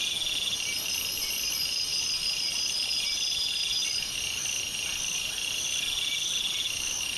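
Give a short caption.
Woodland ambience of insects chirping in steady, evenly repeated high-pitched pulses.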